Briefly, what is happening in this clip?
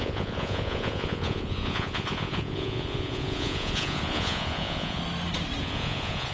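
Mitsubishi Lancer Evolution IX's turbocharged four-cylinder engine heard from inside the cabin, running at steady revs over tyre and road noise, with occasional knocks. The revs hang at one pitch because the accelerator is sticking open, which the crew calls a fault that needs a return spring.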